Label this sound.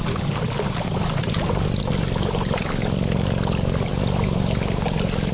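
water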